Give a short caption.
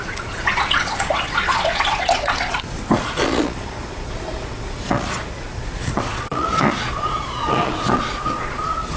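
Knife cutting tomatoes on a wooden cutting board.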